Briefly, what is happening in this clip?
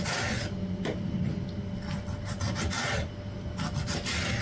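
Knife slicing a tomato on a wooden cutting board.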